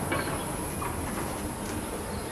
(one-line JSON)
{"title": "生津製茶廠 - 茶園裡的聲音", "date": "2021-08-24 11:16:00", "description": "林口生津製茶行後方茶園的環境聲音", "latitude": "25.09", "longitude": "121.37", "altitude": "240", "timezone": "Asia/Taipei"}